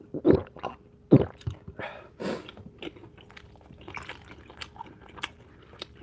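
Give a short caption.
Close-up chewing and wet mouth sounds of a person eating tteokbokki rice cakes and fried snacks, picked up by a clip-on microphone.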